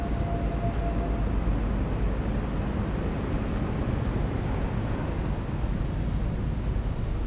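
Steady roadside traffic noise on a city street, with a thin steady tone lasting about a second near the start.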